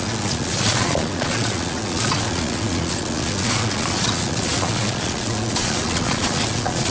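Raw chicken wings being mixed by a gloved hand with vinegar, salt and black pepper in a steel bowl: soft, wet shifting of the meat with a few sharper clicks, over a steady low hum.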